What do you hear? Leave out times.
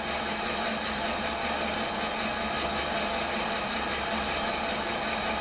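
Metal lathe running while a cutting tool turns down the outside of a cast iron cylinder blank.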